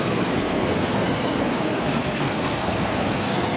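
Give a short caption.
Muddy floodwater rushing through a street, a steady heavy rush of water.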